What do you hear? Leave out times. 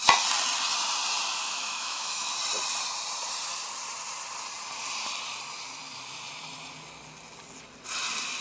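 Liquid sizzling in a hot aluminium camping pot heated over a dry-fuel tablet stove.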